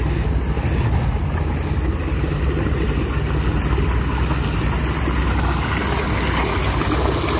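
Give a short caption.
Wind buffeting the phone's microphone, a steady low rumble that starts abruptly and holds throughout.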